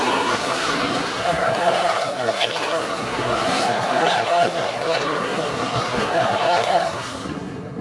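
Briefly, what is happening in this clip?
A Lamborghini's engine at high revs.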